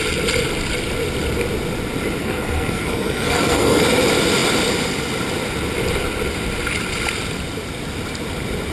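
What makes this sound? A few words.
waves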